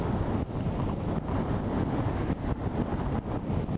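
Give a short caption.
Wind from the hang glider's flight rushing over the microphone of a camera mounted on the glider: a steady, loud buffeting noise.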